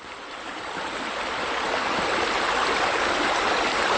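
Running water, a steady rushing and splashing, fading in over about the first two seconds and then holding steady.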